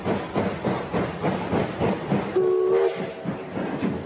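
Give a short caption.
Steam locomotive working.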